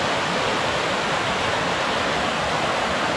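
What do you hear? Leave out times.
Fast, shallow mountain stream rushing over stones: a steady, even rush.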